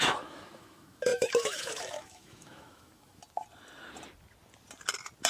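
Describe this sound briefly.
Water poured into a steel camping mug, with metal clinks of mugs and a lid.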